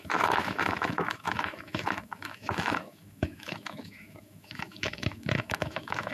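Blocks of gym chalk being crushed and crumbled by hand over loose chalk powder: irregular dry crunches and crumbling. It is loudest about half a second in and again near the end, with a quieter lull in the middle.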